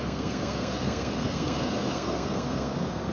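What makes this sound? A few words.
noise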